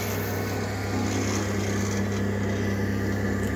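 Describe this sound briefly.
J.W. Ratcliffe and Sons electric potter's wheel running with its wheel head spinning, the motor giving a steady hum.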